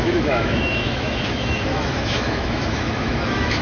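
Steady low rumble of vehicles and traffic, with people talking among them; one voice is heard briefly at the start.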